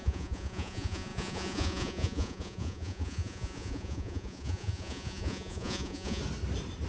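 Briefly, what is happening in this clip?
Freight train's hopper cars rolling past close by: a steady low rumble with the wheels clacking irregularly over the rail joints.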